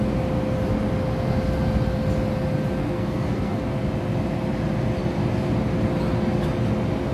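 Steady low rumble of an MTR M-Train with a constant mid-pitched hum over it; the pitch holds steady throughout.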